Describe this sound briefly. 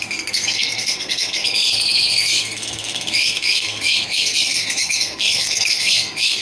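Caged lovebirds chattering: a dense, continuous stream of rapid, shrill chirps and squeaks, with brief lulls.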